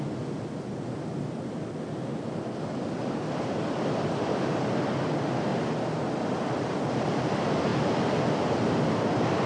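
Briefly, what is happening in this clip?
Ocean surf: heavy waves breaking in a continuous rushing wash.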